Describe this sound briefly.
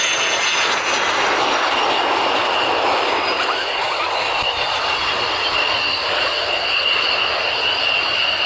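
F-16 fighter jet's single turbofan engine on landing approach and rollout.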